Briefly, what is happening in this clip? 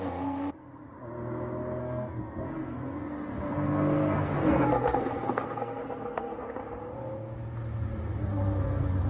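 Historic competition cars accelerating hard uphill past the listener one after another, among them an air-cooled Porsche 911 flat-six. Each engine's pitch climbs and drops again and again as the car revs through the gears.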